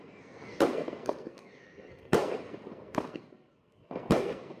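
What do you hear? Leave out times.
Aerial fireworks.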